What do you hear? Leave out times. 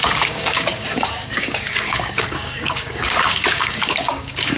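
A dog pawing and splashing water in a stainless steel bowl: many irregular sloshes and splashes.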